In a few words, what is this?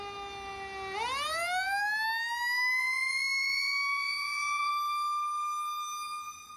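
fire truck siren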